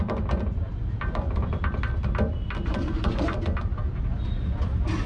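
Clatter of metal utensils and cookware at a street-food stall: quick, irregular clicks and taps over a steady low rumble of traffic, with voices in the background.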